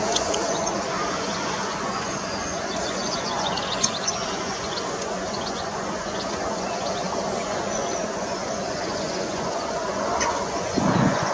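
Outdoor background: a steady low rumble, with faint high chirps of small birds scattered through it. A short, louder low sound breaks in near the end.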